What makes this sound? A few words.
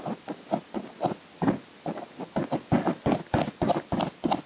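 clicks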